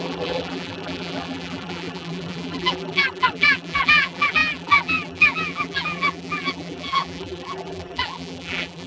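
Skuas calling: a rapid run of short arching calls, about four a second, starting about two and a half seconds in and thinning to a few single calls before fading out, over a steady wash of surf and wind.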